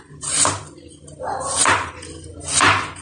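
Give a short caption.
Cleaver slicing fresh ginger on a bamboo cutting board.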